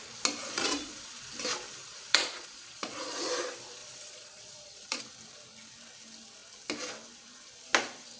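A metal spoon stirs a simmering curry sauce in a stone-coated wok. Irregular clicks and scrapes of the spoon against the pan sit over a low, steady sizzle.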